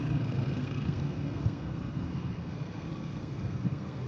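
Road traffic: a motor vehicle's engine hum fades over the first second, leaving a steady, even background rush of traffic.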